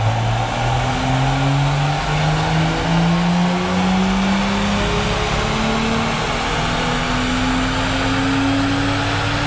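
BMW M135i's turbocharged 3.0-litre straight-six running at full load on a chassis dyno, its revs climbing steadily through one long pull. The exhaust is loud through a catless downpipe.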